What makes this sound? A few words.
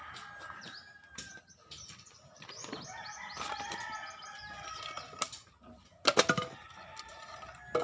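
rooster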